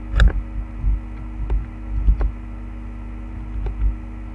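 A sharp click about half a second in, then a few fainter clicks and soft knocks from a computer keyboard and mouse being used, over a steady low electrical hum.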